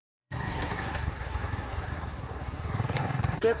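Motorcycle engine running at a steady road speed while being ridden, with a low, even throb and wind rushing over the microphone. It cuts in after a brief silence about half a second in.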